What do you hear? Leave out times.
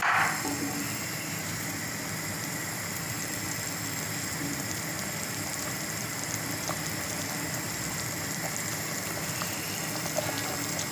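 A stainless steel pot of beef, onions and tomato paste boiling in water: a steady hiss with scattered small bubbling pops.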